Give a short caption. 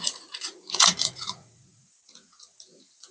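Irregular crinkling and clicking of trading cards and their plastic pack wrapper being handled.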